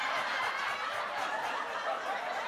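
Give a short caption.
Sitcom laugh track: many people laughing and chuckling together at an even level.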